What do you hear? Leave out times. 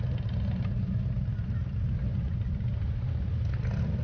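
Harley-Davidson touring motorcycles' V-twin engines rumbling steadily as they ride in a slow group, a deep throb that dominates.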